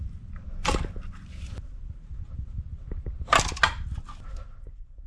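A few sharp clacks and knocks, one about half a second in and two close together about three and a half seconds in, from the metal and plastic parts of an engine's high-pressure fuel rail assembly being handled and worked free. A low steady hum runs underneath.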